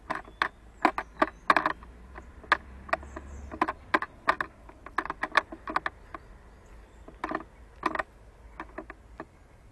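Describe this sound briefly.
Handling noise on a handheld 360 camera.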